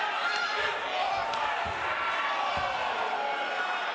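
Fight crowd in a hall shouting and yelling over each other during the bout. A few dull thuds come about one, two and three seconds in.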